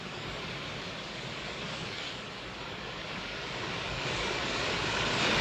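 Sea surf breaking on rocks: a steady rush of noise that swells louder about three and a half seconds in.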